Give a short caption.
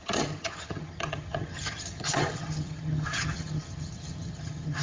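Fingers pressing a Dell G15 5515 laptop's plastic bottom cover down along its edge to seat it: scattered clicks and knocks.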